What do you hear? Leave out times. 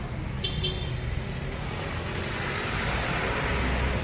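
Street traffic.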